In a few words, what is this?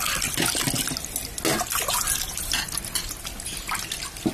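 pouring water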